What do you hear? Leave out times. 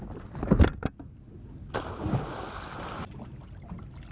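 Tow boat's engine running steadily at speed, with rushing wind and water.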